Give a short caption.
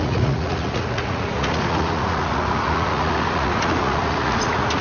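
Road traffic passing close by, over the low, steady running of a Scania tipper truck's diesel engine.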